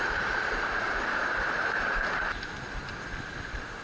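River water rushing over rocks in a steady hiss, dropping suddenly to a quieter wash about two and a half seconds in.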